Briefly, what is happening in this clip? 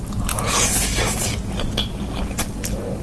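Close-miked chewing and slurping of instant masala noodles, full of sharp wet mouth clicks.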